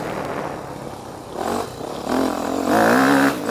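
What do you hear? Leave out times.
Yamaha motocross bike's engine heard from on board, revving up and easing off again and again as the rider works the throttle around the dirt track.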